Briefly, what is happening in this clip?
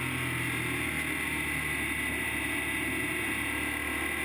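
Modified race car's V8 engine at racing speed, heard from inside the car over road and wind noise.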